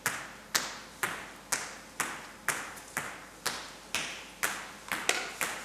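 Sharp percussive taps in a steady beat, about two a second, each ringing briefly in a large reverberant room.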